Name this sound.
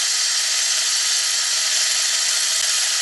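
wood lathe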